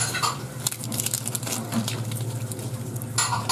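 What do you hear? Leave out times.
Utensils clinking and scraping on a steel cold pan in irregular taps, with light pattering as crisp chips and sprinkles are dropped onto the plate.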